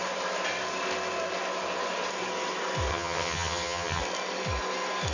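Log-rounding machine's rotating cutter head milling a log into a cylinder: a steady, dense cutting noise with a steady whine. From about two and a half seconds in, short low falling thumps repeat, coming faster and faster toward the end.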